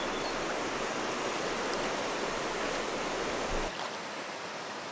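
Flowing river water over stones, a steady rushing noise. A brief low thump comes just before four seconds in, after which the water sound is quieter.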